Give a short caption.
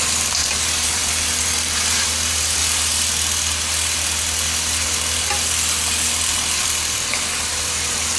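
Goat meat and liver frying in oil in a pan, an even hiss, over a steady low hum; a few light taps of a wooden spatula.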